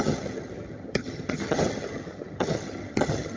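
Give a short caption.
Fireworks finale.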